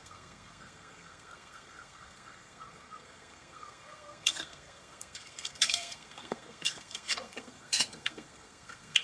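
Combro, grated-cassava fritters, deep-frying in hot oil in a metal wok with a steady sizzle. From about four and a half seconds in, a perforated metal skimmer scrapes and clinks repeatedly against the wok as the fritters are turned and scooped out.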